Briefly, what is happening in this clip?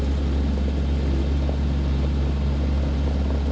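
Case SV250 skid steer loader's diesel engine running steadily at idle.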